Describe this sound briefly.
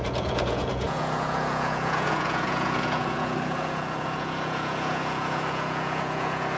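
Small petrol-engine wood chipper running and chipping branches.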